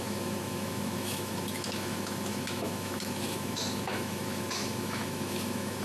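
Coarse salt being sprinkled onto unbaked pretzels: faint, irregular little ticks as grains land on the dough and parchment paper.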